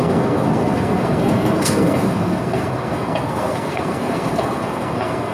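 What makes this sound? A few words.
bus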